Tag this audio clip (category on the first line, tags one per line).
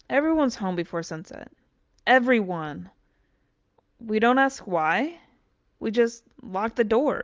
Speech > Solo speech
dystopian
Script
curfew
rules